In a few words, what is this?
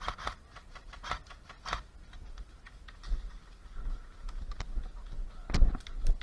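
clicks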